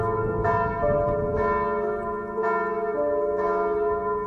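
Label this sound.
church bell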